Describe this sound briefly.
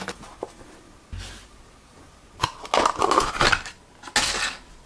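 Handwork sounds: a rotary cutter rolling through felt against a metal frame.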